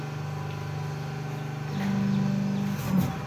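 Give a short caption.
Paper plate making machine humming steadily.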